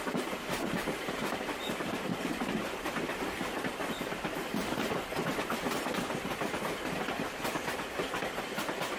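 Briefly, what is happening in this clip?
Steady mechanical clatter made of many dense, irregular clicks over a rolling rumble.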